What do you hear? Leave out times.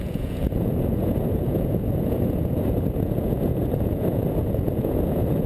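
Airflow buffeting a camera microphone during a paraglider flight, a steady loud rumble.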